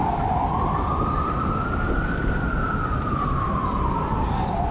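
Emergency vehicle siren in a slow wail: it climbs in pitch for about two seconds, falls back over the next two and a half, and starts to climb again near the end, over a low rumble of street traffic.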